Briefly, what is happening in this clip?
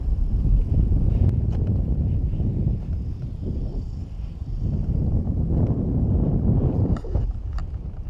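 A bicycle ride heard from the bike: tyres rolling on asphalt, with wind buffeting the action camera's microphone.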